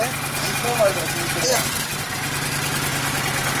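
Kawasaki Vulcan 900 Classic's V-twin engine idling steadily with an even low throb. A voice talks briefly over it in the first couple of seconds.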